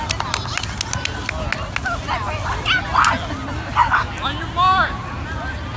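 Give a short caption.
Spectators cheering at a children's race.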